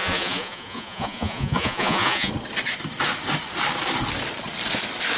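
Packaging being handled and unwrapped: irregular rustling and crinkling with scattered small clicks and knocks.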